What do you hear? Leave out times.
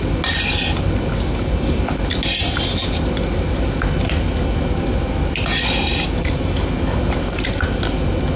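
A spoon clicking and scraping against a bowl many times.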